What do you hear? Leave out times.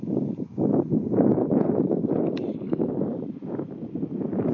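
Wind buffeting the camera microphone.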